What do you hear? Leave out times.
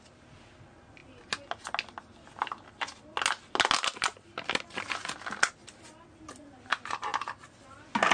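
Clear plastic packs of Canon 240 black and 241 colour ink cartridges being opened by hand.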